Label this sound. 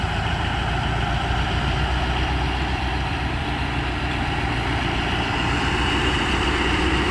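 locomotive engine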